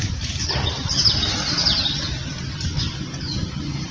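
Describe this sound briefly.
Small birds chirping repeatedly.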